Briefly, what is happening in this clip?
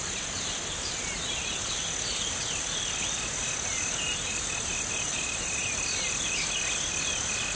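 A chorus of insects keeps up a steady, high-pitched trilling drone.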